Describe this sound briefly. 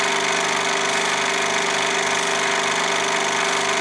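Home-movie film projector running: its motor whirring steadily under a fast, even rattle from the film-advance mechanism.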